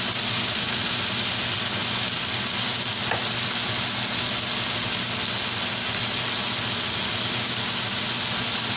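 Burger patties, mushrooms and onion slices frying on a hot stovetop griddle with a steady sizzle, and a single sharp click about three and a half seconds in.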